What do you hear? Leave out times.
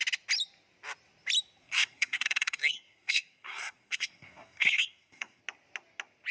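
Javan myna calling vigorously: a varied, irregular run of short whistles, harsh squawks and chattering notes, with a few longer wavering notes and brief pauses between bursts.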